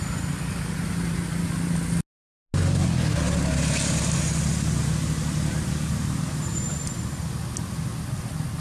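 Low, steady rumble of a motor vehicle's engine running nearby, louder for a moment after a brief dropout about two and a half seconds in, then slowly fading.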